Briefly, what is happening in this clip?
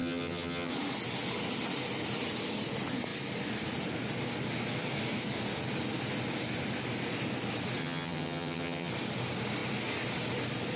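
Compressed-air gravity-feed paint spray gun hissing steadily as silver paint is sprayed onto motorcycle bodywork.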